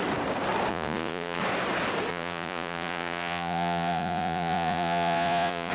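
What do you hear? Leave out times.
FPV quadcopter's electric motors and propellers buzzing in flight, the pitch sliding up and down as the throttle changes.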